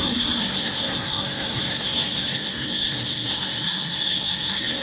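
Insects droning steadily outdoors in one continuous high-pitched band, without break.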